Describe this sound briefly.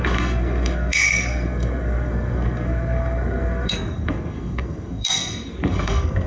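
Scattered clinks and taps of a metal spoon against a glass salad bowl as chickpeas are spooned in.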